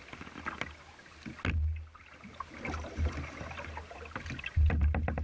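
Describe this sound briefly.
Plastic kayak under way on a river: water splashing and swishing along the hull, with irregular knocks and low thumps carried through the hull, several of them loud.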